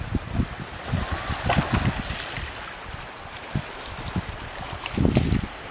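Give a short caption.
Small waves lapping and splashing at the water's edge, with gusts of wind rumbling on the microphone.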